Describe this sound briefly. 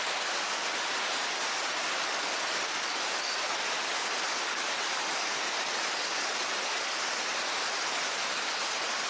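Waterfall: water pouring and rushing in a steady, even roar of noise.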